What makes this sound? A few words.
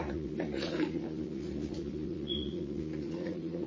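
seasoning shaker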